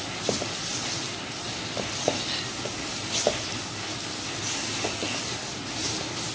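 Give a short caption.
A utensil stirring flour and wet ingredients into a dough in a stainless steel mixing bowl, scraping with irregular light clinks against the metal that ring briefly, over a steady low hum.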